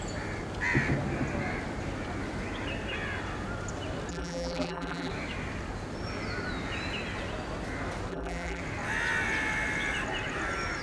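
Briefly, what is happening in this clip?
Birds calling and chirping over a faint, low, steady rumble from a slowly approaching diesel locomotive.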